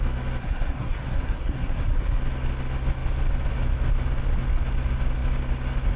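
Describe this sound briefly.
A vehicle engine running steadily at cruising speed over a heavy low rumble.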